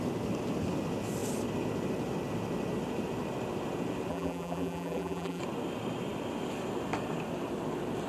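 Steady low room hum, with a brief paper rustle about a second in and a few faint clicks later as folded glossy cardstock pieces are handled and pressed together.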